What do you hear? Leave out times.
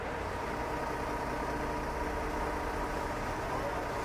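A large engine running steadily without revving, with a steady hum on top.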